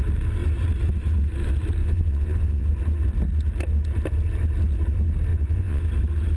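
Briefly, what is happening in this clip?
Loud, steady wind rush buffeting the microphone of a camera mounted on a road bicycle's stem during a high-speed descent.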